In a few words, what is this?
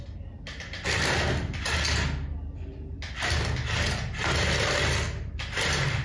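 toy motor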